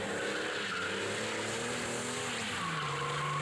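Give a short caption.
A car accelerating hard past.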